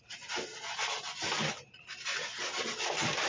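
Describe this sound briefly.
Snap-off cutter blade drawn through a styrofoam (expanded polystyrene) sheet: a scratchy rubbing and squeaking in long strokes, broken by short pauses between cuts.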